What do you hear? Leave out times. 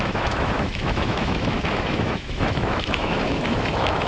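Wind buffeting the camera microphone and tyres on rough asphalt as a mountain bike coasts fast downhill: a loud, steady low rush with short knocks from bumps in the road.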